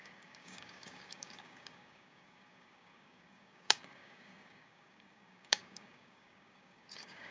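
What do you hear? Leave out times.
Rubber-band figure being worked with a loom hook.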